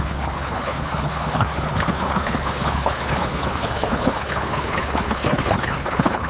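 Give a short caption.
Heavy diesel earthmoving machinery working over rock.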